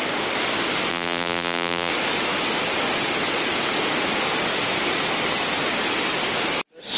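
Muddy, high-running river rushing over shallow rapids: a steady wash of water noise with a thin, steady high tone faintly above it. It cuts out for an instant about seven seconds in, then resumes.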